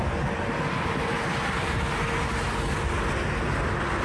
Sound effects > Vehicles
Sun Dec 21 2025 (26)
car, highway, road